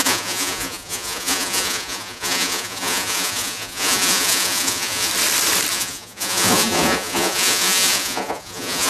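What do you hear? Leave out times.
Clear plastic packaging bag crinkling and rustling in irregular bursts as it is handled and opened by hand.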